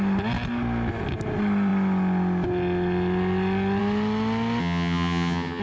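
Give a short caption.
Ferrari California 30's front-mounted 4.3-litre V8 driving on the road. Its note climbs steadily as the car accelerates and drops sharply at each gear change, several times over.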